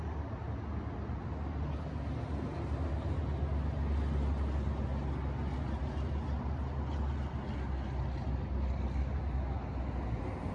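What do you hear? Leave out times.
Steady low engine hum of a motor vehicle, swelling slightly in loudness and easing again.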